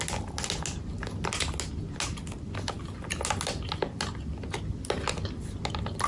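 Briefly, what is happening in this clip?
A person chewing a hard Japanese snack candy close to the microphone.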